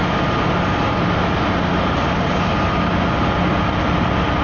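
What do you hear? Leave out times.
Diesel city transit bus engine running steadily, a low, even drone with a faint steady whine above it.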